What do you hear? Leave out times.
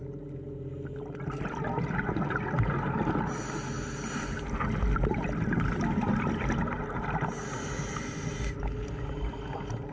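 Scuba diver breathing through a regulator underwater.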